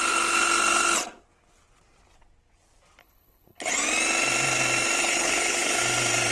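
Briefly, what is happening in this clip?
Bosch AdvancedHedgeCut 70 corded electric hedge trimmer cutting a privet hedge.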